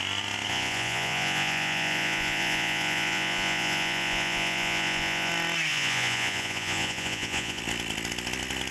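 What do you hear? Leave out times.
Maruyama 23 cc two-stroke brush cutter engine catching on the pull-start and idling.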